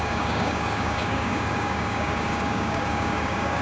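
Fireground engine noise: a fire-engine pump running steadily, with a constant high whine over a dense rushing hiss.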